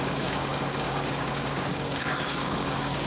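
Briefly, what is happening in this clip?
Pot of sweet potato leaf stew in palm oil and peanut sauce simmering with a faint steady bubbling hiss, over a steady low hum.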